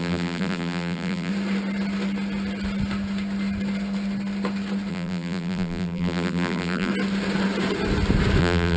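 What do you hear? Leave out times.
An electric motor running steadily with a constant hum and a rough churning noise.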